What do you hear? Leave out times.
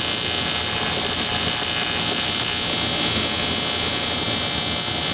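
Gas-shielded (TIG) welding arc buzzing steadily on a shovelhead engine case, adding weld to build up a melted boss.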